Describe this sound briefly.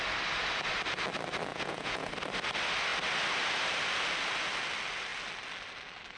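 Aerial fireworks: two sharp shell bursts.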